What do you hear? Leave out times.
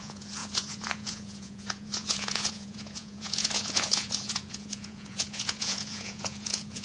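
Paper envelope being torn open by hand and the folded letter slid out and unfolded.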